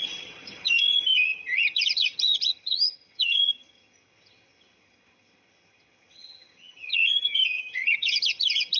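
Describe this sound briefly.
Oriental magpie-robin (kacer) singing loud phrases of rapid, varied high whistled notes, one phrase after another with short pauses between.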